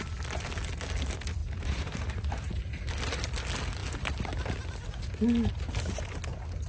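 Thin plastic bag crinkling and crackling as it is handled and shaken, over a low steady rumble, with one short voice-like sound about five seconds in.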